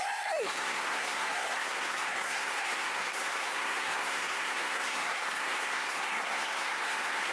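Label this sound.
audience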